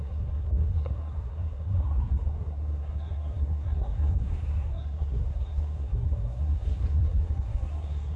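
Outdoor wind rumbling on the microphone, with a bird giving faint short high chirps, a run of them around the middle and two more near the end. There is a single knock about half a second in.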